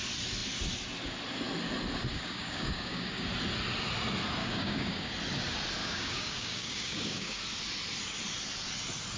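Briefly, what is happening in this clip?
High-pressure water jet from a Gaocheng GC-RS3 2300-watt pressure washer's spray gun, hissing steadily against the inside of a truck cab's roof lining.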